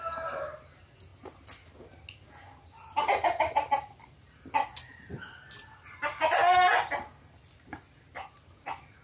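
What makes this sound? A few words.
rooster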